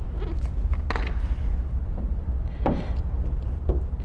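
Squeegee strokes over wet paint protection film on a car hood: several short squeaks and scrapes a second or so apart, over a steady low hum.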